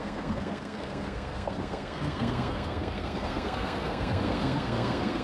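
Choppy sea water sloshing and splashing against rocks, with wind buffeting the microphone.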